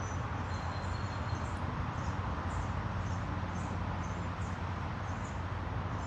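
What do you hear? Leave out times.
Outdoor background: a steady low hum and wash of noise, with faint short bird chirps scattered over it.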